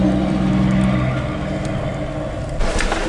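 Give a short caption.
Knocks and clatter of wood pieces being handled and set into a small wood stove.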